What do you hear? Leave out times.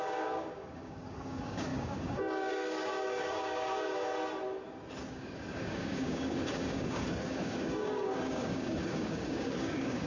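Norfolk Southern diesel locomotive's air horn sounding a series of blasts as it approaches and enters the grade crossing.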